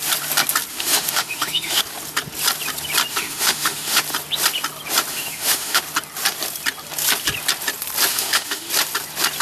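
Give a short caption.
Tea leaves being plucked by hand: a dense, quick run of snapping and rustling.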